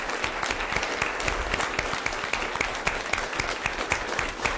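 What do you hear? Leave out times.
Audience applauding: many people clapping together in a steady round that starts abruptly.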